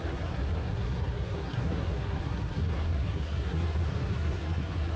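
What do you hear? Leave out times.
Heavy rain pelting a moving car, heard from inside the cabin, over a steady low rumble of the car and its tyres on the wet road.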